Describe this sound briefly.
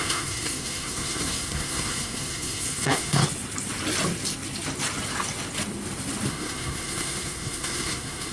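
Dishes and utensils clinking and knocking a handful of times.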